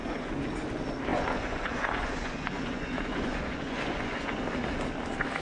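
Mountain bike rolling fast down a dirt flow trail: steady tyre and riding noise, with scattered short clicks and rattles from the bike over the ground.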